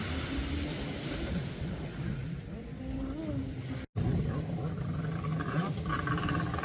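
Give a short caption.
Freestyle jet ski engines revving up and down over and over, their pitch rising and falling as the riders throw the skis through tricks on the water.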